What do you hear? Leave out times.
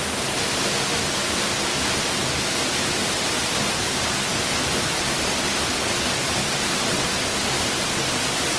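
Waterfall pouring through a hole in a rock bluff overhang and splashing onto the rocky pool below: a steady rushing hiss.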